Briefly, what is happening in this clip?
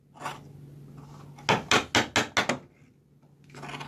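Wooden mallet tapping a carving chisel into a wooden block, in quick runs of about five to eight light blows with short pauses between.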